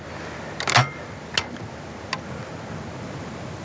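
Break-action shotgun being handled and loaded: a few short metallic clicks, the loudest about a second in, typical of cartridges going into the chambers and the breech being closed.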